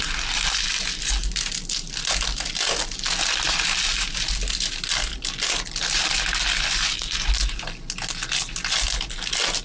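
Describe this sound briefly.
Trading-card box and pack wrappers being torn open and crinkled.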